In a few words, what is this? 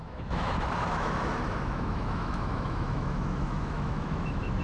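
vehicle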